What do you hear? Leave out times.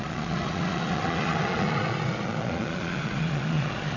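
BMW E24 6 Series coupé's straight-six accelerating away on a wet road, its pitch rising in several steps through the gears, with tyre hiss on the wet surface. Later the engines of the next cars in line run steadily as they roll up.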